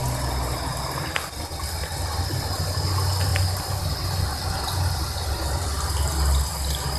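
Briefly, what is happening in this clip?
Bathroom faucet running a thin steady stream into the sink, falling onto a cat lying in the bowl.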